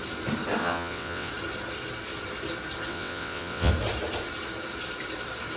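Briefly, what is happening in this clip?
Kitchen tap running steadily while carrots are washed under it.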